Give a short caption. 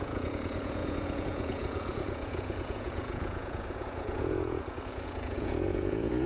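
Two-stroke enduro motorcycle engine revving up and down continuously as it is ridden over rough ground, the pitch rising and falling with each throttle blip.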